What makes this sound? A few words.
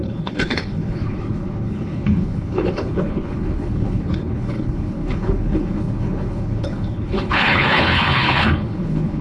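tap water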